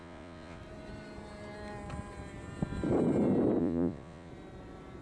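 Radio-controlled model airplane's motor whining overhead, its pitch drifting slightly as it flies past. A gust of wind on the microphone about three seconds in is the loudest sound.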